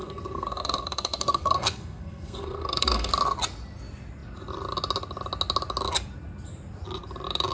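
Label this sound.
langur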